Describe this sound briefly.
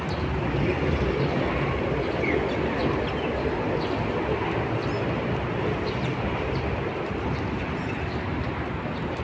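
Steady outdoor background rumble with a few short, faint bird calls over it.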